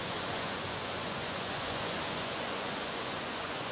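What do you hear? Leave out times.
Steady rush of small Baltic Sea waves breaking and washing up a sandy beach, with wind on the microphone.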